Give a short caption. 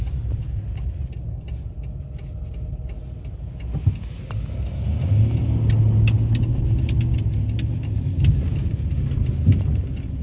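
A car driving, heard from inside the cabin.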